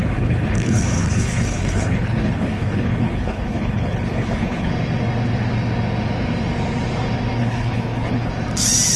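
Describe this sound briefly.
Deep, steady diesel rumble of a towboat pushing a barge past on the river.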